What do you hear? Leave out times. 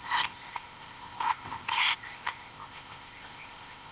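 Crickets chirring in one steady high trill.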